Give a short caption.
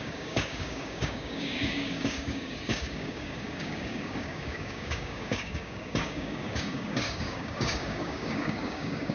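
Indian Railways passenger coaches rolling past close by: a steady rumble of wheels on track with frequent sharp clacks as the wheels cross rail joints.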